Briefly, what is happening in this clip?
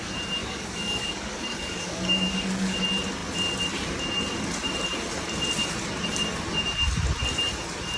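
Isuzu box truck reversing: its back-up alarm sends out a steady series of high beeps over the engine running at low speed.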